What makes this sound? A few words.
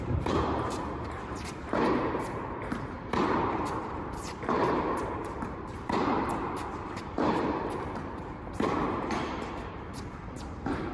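tennis ball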